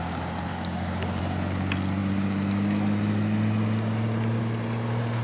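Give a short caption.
Road traffic on a rural highway.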